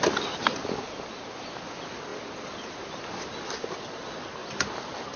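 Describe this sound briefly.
Steady outdoor background noise with a few light, sharp clicks and taps.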